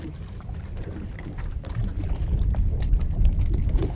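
Low, fluctuating rumble of wind buffeting the microphone while a spinning reel is cranked to bring in a hooked fish, with a few faint ticks.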